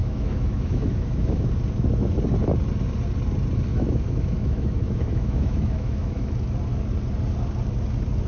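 Boat engine running steadily: a loud, low, even drone.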